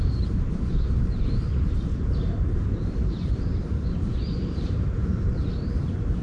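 Small birds chirping, short high calls repeated about once a second, over a steady low rumble.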